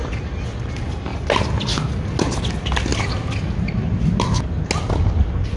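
Tennis ball struck by rackets during a doubles rally: a few sharp pops, the loudest about two seconds in, then a couple of lighter knocks, over a steady low rumble.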